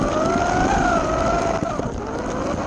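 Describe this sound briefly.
Scalextric Ford GT slot car's small electric motor whining, heard from on board the car. The pitch rises and falls again and again as the car speeds up and slows, over a steady rumble of the car running in the track slot.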